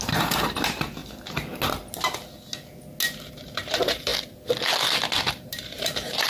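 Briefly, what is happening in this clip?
Hands unpacking a tin money box.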